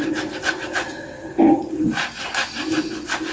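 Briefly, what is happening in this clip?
Cooked potato being grated on a metal box grater: faint, quick, even scraping strokes that stop briefly a few times.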